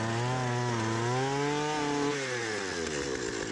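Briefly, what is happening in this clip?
Poulan Pro string trimmer's two-stroke engine running after being reassembled, on a correct gas-oil mix: it has come back to life. It is revving.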